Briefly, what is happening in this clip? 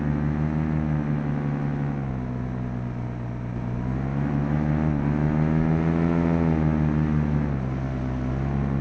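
PAP Top 80 paramotor's two-stroke engine and propeller running at full power in flight.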